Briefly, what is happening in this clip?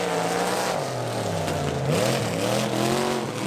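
Several dirt-track figure-8 race car engines running hard on the track. Their pitch climbs and falls as the cars accelerate and lift, with a few sharp downward swoops as cars go by.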